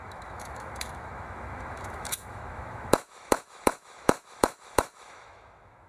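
Taurus Curve .380 ACP pistol fired six times in quick succession, about three shots a second, a little past the middle.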